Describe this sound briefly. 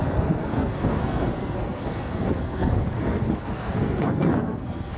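Wind buffeting the camera microphone as a steady rush.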